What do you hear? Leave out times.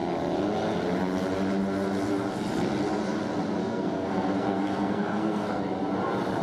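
Several 125cc dirt-track racing motorcycles running at race speed. Their engines overlap in a steady loud drone that rises and falls in pitch as the riders go on and off the throttle through the turns.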